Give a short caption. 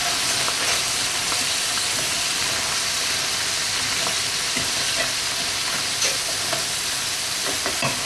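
Langoustines sizzling in a frying pan over a turned-down gas flame, a steady hiss, with a few clicks of a utensil against the pan as they are turned.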